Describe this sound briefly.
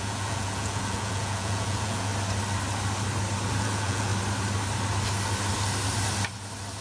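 Sautéed bitter gourd with scrambled egg and tomato sizzling in a pot as it is stirred with a wooden spoon, over a steady low hum.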